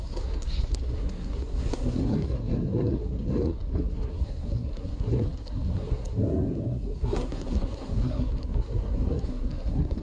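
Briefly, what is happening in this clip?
Mountain bike descending a dirt race trail at speed. Wind buffets the microphone, and the tyres roll over dirt and rocks while the bike rattles and knocks over bumps.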